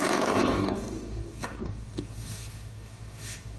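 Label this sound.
door stop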